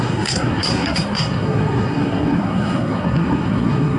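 About five light, sharp clicks in quick succession in the first second and a half, as a makeup sponge and small nail tools are handled while nail polish is brushed onto the sponge; then only faint room tone.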